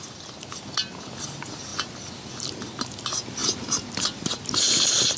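Gas canister being screwed onto a camp stove's remote hose fitting: scattered small clicks and scrapes of the metal threads, then a short hiss of gas about four and a half seconds in as the fitting seats on the canister valve.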